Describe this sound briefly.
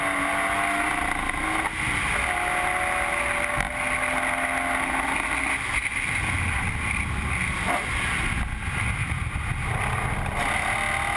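BMW E46 M3's 3.2-litre S54 straight-six pulling hard through the gears.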